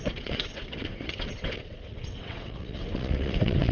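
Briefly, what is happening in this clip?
Mountain bike ridden fast downhill on a dirt and rock trail, heard from a helmet-mounted camera: a low rush of wind on the microphone with tyres crunching over dirt and stones and the bike rattling and knocking over bumps.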